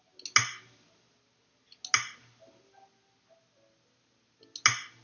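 Three sharp clicks, each a light tick followed at once by a louder snap, as on-screen buttons are clicked. The second click comes about a second and a half after the first, and the third about three seconds later. Faint soft tones sound between them.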